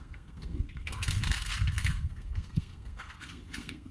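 Window tint film rustling and rubbing as it is handled and smoothed by hand against car door glass, in noisy bursts: a longer spell about a second in and shorter ones near the end.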